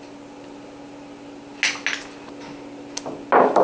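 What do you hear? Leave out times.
Pool balls clicking against one another on the table during a bank shot.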